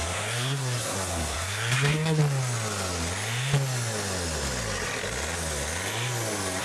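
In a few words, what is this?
diesel engine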